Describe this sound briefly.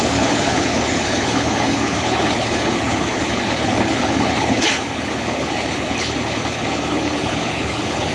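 Heavy diesel dump truck engine running steadily under load as the truck climbs a muddy, unpaved slope.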